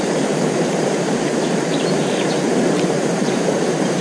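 Steady rushing of a small, fast-flowing stream, an even hiss of water.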